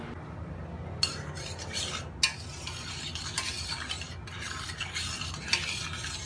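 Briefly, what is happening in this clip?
A metal spoon stirring coconut milk in a stainless steel saucepan, scraping against the pan with sharp clicks.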